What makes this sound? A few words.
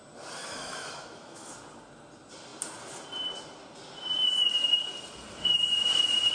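milling machine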